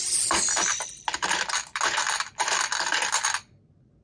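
Small plastic beads clattering in a metal muffin-tin cup in several short rattling bursts, cutting off suddenly near the end.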